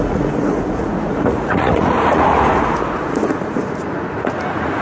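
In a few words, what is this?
car door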